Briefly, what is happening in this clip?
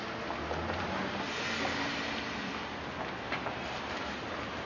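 Sapporo city streetcar running on its rails, mixed with steady city street traffic.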